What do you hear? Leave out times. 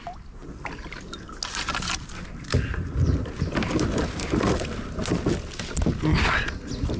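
Kayak paddle strokes dipping and splashing, with irregular knocks and scrapes from the paddle and the plastic hull among overhanging branches.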